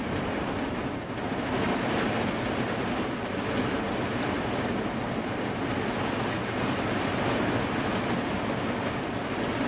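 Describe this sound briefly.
Heavy thunderstorm rain falling steadily, heard from behind a rain-streaked window pane, with a low rumble underneath.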